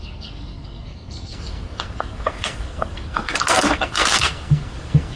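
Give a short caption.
Packaging being handled and crinkled: a few sharp clicks, two short bursts of rustling.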